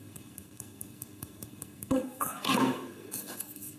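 Lip tint applicator tapped against a small plastic bowl of sugar: light scattered clicks and one sharper knock about two seconds in, followed by a brief louder handling noise. Near the end a plastic spoon starts scraping through the gritty sugar.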